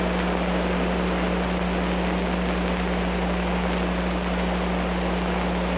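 Steady hiss with a constant low hum, unchanging throughout: the background noise of a worn, poor-quality film print's soundtrack.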